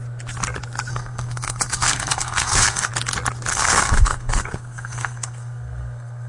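Rustling and crinkling of trading cards and their packaging being handled: a dense flurry of small scrapes and clicks that peaks in the middle and dies away after about five seconds.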